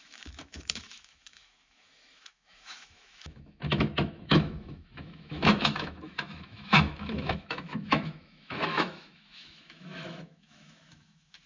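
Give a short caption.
Hard plastic trim of a Land Rover Discovery 1's center console knocking and clattering as it is worked loose and pulled out.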